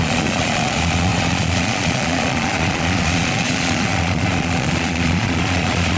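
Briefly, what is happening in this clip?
Diesel engine of a LiuGong 4160D motor grader, a 160 hp Ashok Leyland, running steadily with a constant hum while the grader moves forward with its blade down.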